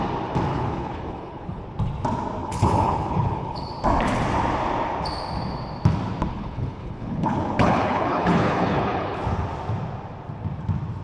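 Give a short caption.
Racquetball rally in an enclosed court.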